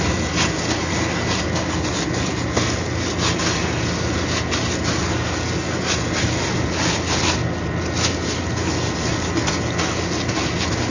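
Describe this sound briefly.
Hands in thin plastic gloves kneading soft bread dough in a plastic bowl: continuous rubbing and crinkling with many small clicks and soft slaps, over a faint steady hum.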